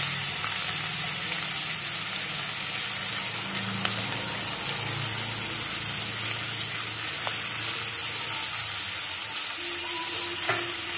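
Freshly sliced onions sizzling in hot mustard oil in a kadai: a steady frying hiss.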